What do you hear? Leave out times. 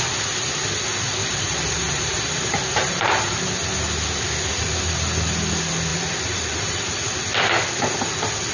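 Sambal sizzling as it is sautéed in a little oil.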